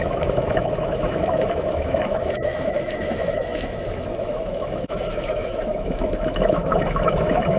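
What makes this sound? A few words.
scuba regulator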